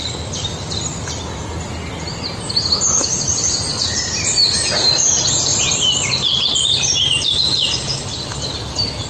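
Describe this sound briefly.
Small birds chirping and twittering, many high calls overlapping in bouts with quieter lulls between.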